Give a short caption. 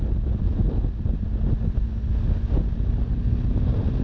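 KTM 1290 Super Duke's V-twin engine running under way, heavily buffeted by wind noise on the microphone.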